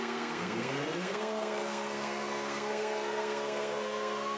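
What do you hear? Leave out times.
Can-Am Maverick X3 Turbo's turbocharged three-cylinder engine doing a dyno pull. It runs steadily.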